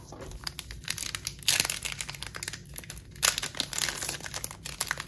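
Foil wrapper of a 2022 Topps Stadium Club baseball card pack being torn open and crinkled by hand, an irregular crackling with louder clusters of crackle now and then.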